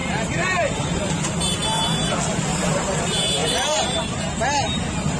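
Crowd of men talking over one another, with a few louder calls standing out, over a steady low rumble.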